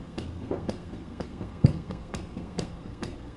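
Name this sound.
bicycle crank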